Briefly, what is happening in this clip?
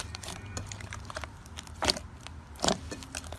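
Thick, soft slime being squeezed and kneaded by hand, giving irregular sharp pops and squelchy clicks as trapped air bursts.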